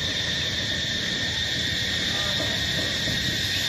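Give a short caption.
A steady chorus of insects droning in the trees, one continuous high-pitched tone with a fainter, lower tone beneath it.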